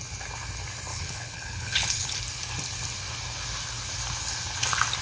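Corn-flour pastéis frying in hot pork lard in a small saucepan: a faint, steady sizzle with a few louder crackles about two seconds in and again near the end.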